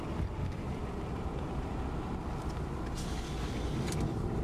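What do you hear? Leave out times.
Car running along a road heard from inside its cabin: a steady low engine and road rumble that swells and eases with speed, with scattered sharp clicks.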